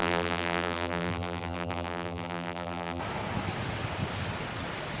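Wind buffeting the microphone in a steady, fluctuating low rumble, over the constant wash of choppy open water.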